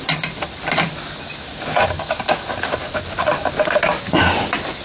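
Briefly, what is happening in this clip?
Light clicks, taps and scrapes of a subwoofer amplifier board on its finned metal heat sink being handled and turned over by hand.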